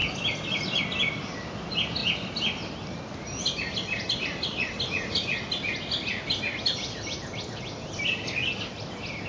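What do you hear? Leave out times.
Small songbirds singing and chirping, short phrases of rapidly repeated high notes overlapping one another throughout, over a faint steady outdoor background noise.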